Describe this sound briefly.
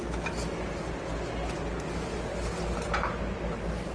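Food-prep handling: a plastic-gloved hand picking up sliced vegetables from ceramic bowls and laying them in a glass baking dish.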